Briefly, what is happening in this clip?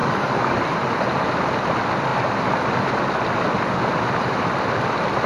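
A small waterfall running over rocks into a pool: a steady rush of flowing water.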